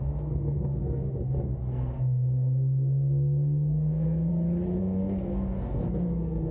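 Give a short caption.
BMW E46 330ci's 3.0-litre straight-six with the rear exhaust silencer removed, heard from inside the cabin.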